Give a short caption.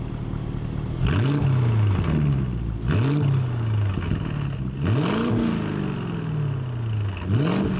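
Porsche Cayenne Turbo's 4.0 twin-turbo engine through a custom exhaust in its quiet mode, valves closed.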